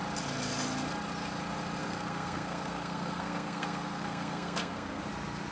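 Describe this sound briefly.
A small engine running steadily.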